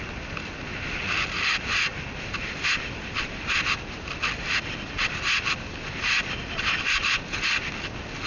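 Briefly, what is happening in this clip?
Irregular scraping and rustling rubs right against a body-worn GoPro camera as its wearer moves about, in quick uneven clusters of short rasps.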